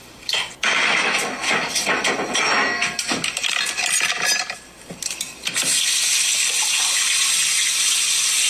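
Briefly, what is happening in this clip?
Toothbrushing video audio played through a phone's speaker. First comes a short stretch of scrubbing noise.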